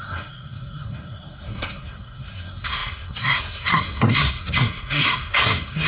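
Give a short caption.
Wooden spatula stirring and scraping dry peppercorns around a cast-iron skillet as they dry-roast without oil.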